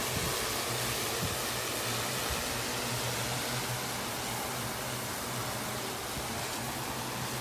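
DJI Agras agricultural spraying drone flying, its rotors making a steady hum under a steady hiss.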